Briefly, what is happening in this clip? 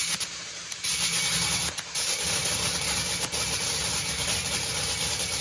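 Top Fuel dragster's supercharged nitromethane Hemi V8 running during a warm-up in the pit.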